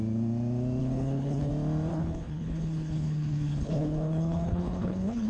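Honda CBR650R's inline-four engine pulling under acceleration, its pitch climbing, with short dips at gear changes about two and three and a half seconds in. Wind rush runs underneath.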